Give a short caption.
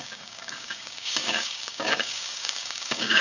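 Egg frying in a mini cast iron skillet, sizzling steadily, with repeated scrapes and taps of a metal utensil against the pan as the egg is pushed around.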